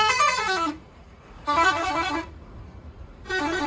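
Sultan 021P six-pipe air pressure horn on a bus playing three short tune bursts from its push-button piano switch: the first a falling run of stepped notes, the next two quick back-and-forth note patterns.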